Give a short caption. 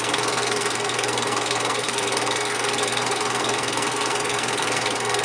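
8mm film projector running, a steady mechanical whir and clatter of its film-advance mechanism.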